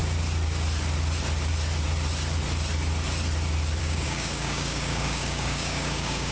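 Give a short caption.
Engine-driven pressure washer running steadily, with the hiss of its high-pressure water spray striking the truck's wheels and trailer; the engine note shifts a few times.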